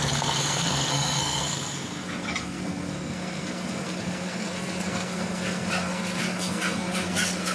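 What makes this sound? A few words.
machine tool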